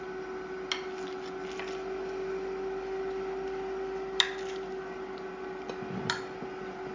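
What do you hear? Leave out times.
A metal pie server scraping and clicking against a glass pie dish as a slice of chicken pot pie is cut and lifted out, in scattered sharp clicks. Under it runs a steady hum from a kitchen appliance.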